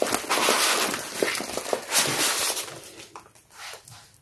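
Diamond painting canvas with its clear plastic film and paper backing rustling as it is rolled up by hand, with a few light taps; the rustling dies away about three seconds in.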